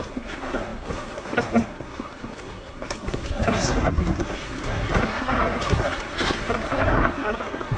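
Mondraker Crafty R electric mountain bike rolling down a dirt and stone singletrack: tyres crunching over the ground and the bike rattling and knocking over bumps, with a louder knock about one and a half seconds in. Wind buffets the action-camera microphone.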